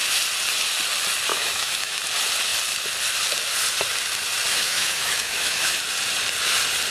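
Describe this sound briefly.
Chicken leg pieces sizzling and frying in a carbon-steel wok, stirred with a metal ladle.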